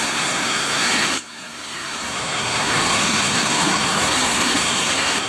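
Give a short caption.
Road traffic on wet, slushy streets: cars and lorries passing, with steady tyre hiss off the wet road and engine noise.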